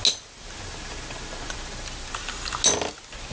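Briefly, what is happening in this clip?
Metal Beyblade spinning tops clacking together as they spin in a plastic stadium.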